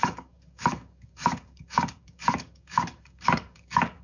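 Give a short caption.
Kitchen knife slicing a Japanese long green onion (naganegi) on a wooden end-grain cutting board.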